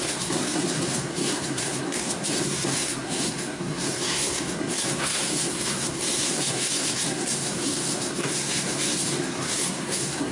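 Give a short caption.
Plastic cling film crinkling and rustling under the hands as a soft biscuit-and-cocoa mixture wrapped in it is rolled and pressed into a log: a dense run of small irregular crackles.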